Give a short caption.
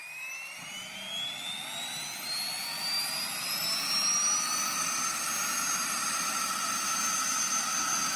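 Mosquito ultralight helicopter starting up.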